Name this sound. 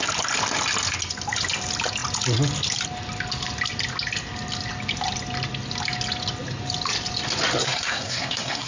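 tap water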